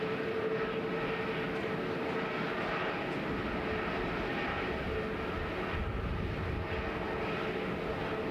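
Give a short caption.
Jet airliner engines running at low power, a steady rushing noise with a held whining tone.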